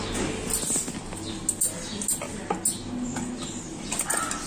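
Wooden rolling pin and round wooden rolling board being handled for papad dough: a few sharp clicks and light knocks, with a short faint high-pitched sound near the end.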